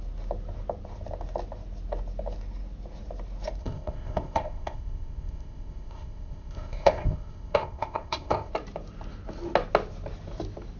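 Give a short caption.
A screwdriver turning screws out of a battery charger's plastic housing: faint, scattered clicks and short scrapes of the bit in the screw heads, with small knocks as the plastic case is handled.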